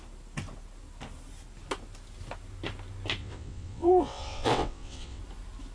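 Handling noise: scattered clicks and knocks as a motorcycle helmet is taken out of a cloth helmet bag, with a sharp knock just before four and a half seconds in. A brief voice-like sound comes just before that knock, and a low steady hum runs underneath.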